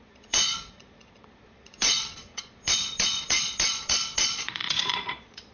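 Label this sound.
hammer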